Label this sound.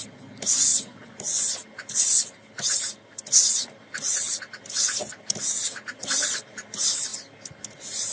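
hand sanding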